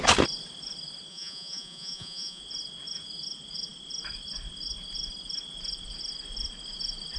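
Insects chirping in the woods: a steady high trill with a faster pulsed chirping above it, about three pulses a second. A brief loud scuff of footsteps on the trail at the very start.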